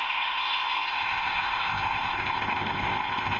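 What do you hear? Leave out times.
Rover K-series VVC engine of a Mini running at low revs as the car drives along, under a steady loud hiss and a constant whine-like band of road and wind noise.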